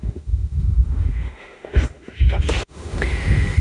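Handling noise of a biscuit tin being pushed into a fabric rucksack: irregular low rustling and bumps close to the microphone. It cuts off suddenly about three seconds in, and a steady hiss follows.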